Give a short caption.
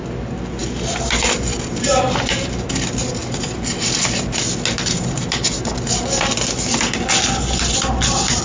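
Origami paper being folded and its creases pressed flat by hand: faint, irregular rustling and crinkling.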